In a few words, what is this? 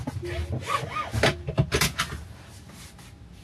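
car door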